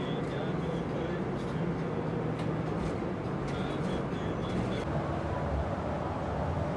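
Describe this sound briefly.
Tour coach driving on a highway, heard from inside the cabin: a steady low engine and road rumble.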